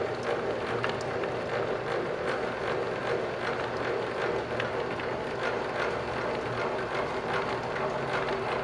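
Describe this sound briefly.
Blade-raising handwheel of an SCM Minimax SC3 sliding table saw being cranked by hand, its mechanism giving a fast, uneven clicking and rattling as the blade rises through the table. The saw motor is not running.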